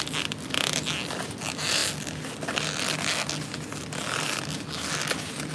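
Fabric of a sewn zipper pouch rustling and scraping in a series of short swishes as it is pulled right side out by hand through a too-small turn hole, over a steady low hum.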